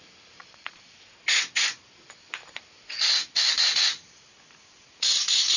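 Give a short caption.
A compressed-air blow gun blowing out a small-engine carburetor's passages after carb cleaner has gone through them, in about a dozen short, loud blasts of hiss.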